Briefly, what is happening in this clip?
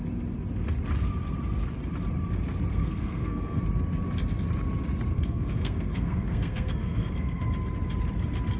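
Airliner cabin noise over the wing during landing: a steady engine and airflow rumble.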